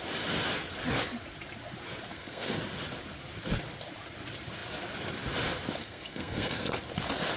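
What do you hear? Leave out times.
Crushed stone gravel being scooped into a woven plastic sack: several separate sharp clatters of stones, with the sack rustling.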